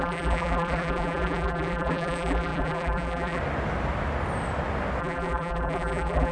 Balma, France - circulation
highway, birds, wind in trees, river
metro, nature, car, truck, ambulance